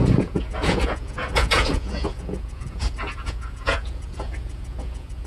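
Dog panting softly, with a few short scratchy rustles.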